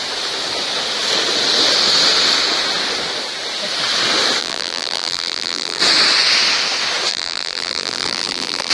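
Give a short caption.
Sea waves washing in.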